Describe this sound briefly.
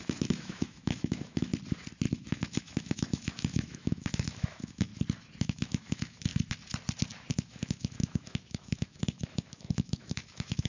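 Consumer firework batteries firing a finale.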